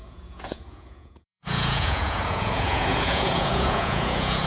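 Steady motor-vehicle noise that starts abruptly about one and a half seconds in, after a brief dropout. Before it there is a quieter low hum with a single click.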